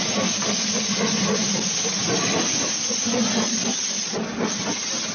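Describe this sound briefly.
Narrow-gauge Beyer Peacock 2-4-0T steam tank engine No 8 Fenella pulling away with its train: steam hisses loudly from the open cylinder drain cocks.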